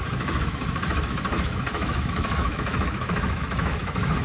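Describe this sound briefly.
Swaraj 969 FE tractor's diesel engine running steadily under load while it pulls a large tree log on a chain.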